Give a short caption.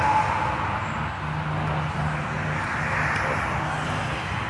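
Semi-truck driving past on a highway and moving away.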